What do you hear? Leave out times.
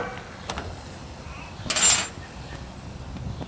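Ration tin heating on a folding metal stove over a burning solid-fuel tablet: a steady hiss with scattered small clicks.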